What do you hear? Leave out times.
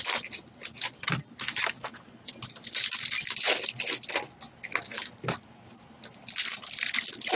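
Foil wrappers of trading-card packs being torn open and crinkled, in several separate bursts, with short clicks of cards being handled in between.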